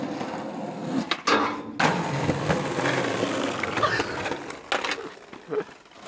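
Skateboard wheels rolling on concrete, with a couple of light clicks and then one loud sharp clack of the board a little over one and a half seconds in. The rolling carries on and dies away about four and a half seconds in, with one more knock as it stops.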